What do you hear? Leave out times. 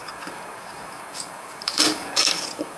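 A small kitchen knife slicing through fresh okra pods onto a plastic cutting board.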